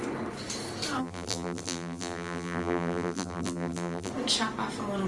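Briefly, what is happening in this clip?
Scissors snipping through long hair, an irregular run of many short, sharp snips while split ends are trimmed.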